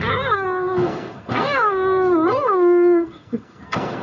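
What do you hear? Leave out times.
Domestic cat giving two long, drawn-out meows, each sliding in pitch.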